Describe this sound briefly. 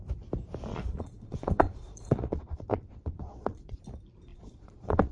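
A shepherd-mix dog chewing and tearing at a woven-fabric stuffed toy, making irregular crunching and ripping sounds.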